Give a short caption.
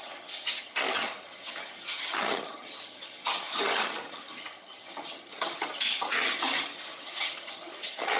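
A mass of pulled sugar candy being worked by hand over a hook on a post: it is stretched, slapped and folded over.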